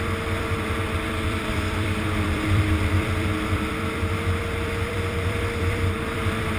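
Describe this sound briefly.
Snowmobile engine running at a steady cruising pitch that wavers a little.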